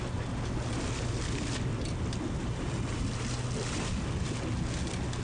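Fishing boat's engine running with a steady low hum while under way, with water washing along the hull and wind on the microphone.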